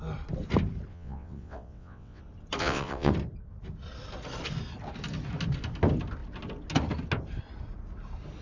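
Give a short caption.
Scattered knocks and thumps as a landing net holding a tangled fish is worked against the side of a small metal boat.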